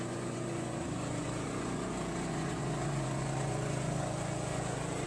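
Riding lawn tractor's engine running steadily under way, cutting off suddenly near the end.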